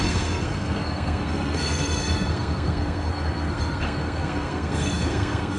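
Freight train's covered hopper cars rolling through a curve: a steady low rumble of wheels on rail, with high-pitched wheel squeal swelling twice, about one and a half seconds in and again about four and a half seconds in.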